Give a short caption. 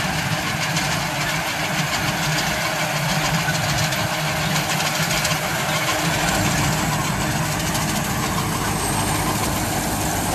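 Crawler rice combine harvester's engine running steadily as the machine drives across the field.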